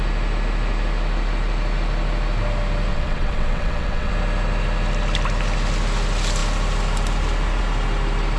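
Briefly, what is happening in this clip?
Engine of a Hough H80B wheel loader running steadily and loudly.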